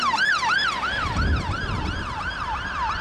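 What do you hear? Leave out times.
Sirens of a Scania P270 fire engine and a Renault Master ambulance on an emergency run.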